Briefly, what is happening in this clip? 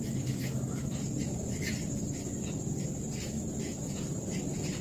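Marker pen writing on a sheet on the wall: a run of short, irregular scratchy strokes, over a steady high-pitched whine and low hum.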